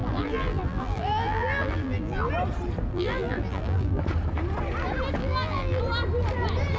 Recording from a bench in the park - contains mostly children's screams during playtime.
ORTF recording made with Sony D-100